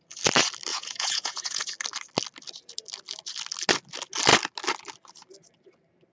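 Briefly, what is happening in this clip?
Foil wrappers of 2010 Bowman Chrome retail baseball card packs being torn open and crinkled by hand.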